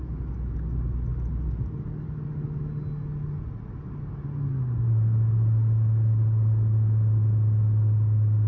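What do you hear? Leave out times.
Honda Civic Si's K24 four-cylinder with an aftermarket downpipe and exhaust, heard inside the cabin.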